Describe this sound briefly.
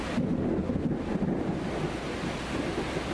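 Steady heavy rain with thunder rumbling several times.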